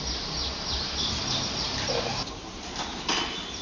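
Small birds chirping: a quick series of short, falling chirps, about four a second, that stops about halfway through. Underneath is a steady low street hum, and one sharp click sounds near the end.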